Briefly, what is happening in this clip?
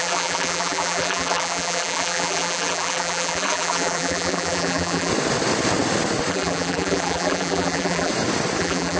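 Oldsmobile 307 V8 running after a cold start, heard up close under the hood as a steady rushing of engine, fan and intake noise.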